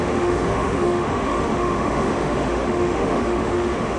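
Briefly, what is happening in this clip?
TTC Hawker Siddeley H6 subway train running through the station at speed without stopping: a steady rumble of wheels on rails, with a low tone that keeps coming and going.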